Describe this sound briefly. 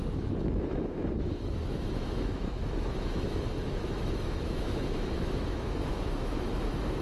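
Motorcycle riding at road speed: the engine running steadily under heavy wind rush on the microphone.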